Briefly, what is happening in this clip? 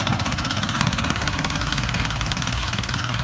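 Kubota RT120 single-cylinder diesel engine on a two-wheel walking tractor running steadily as it works the field.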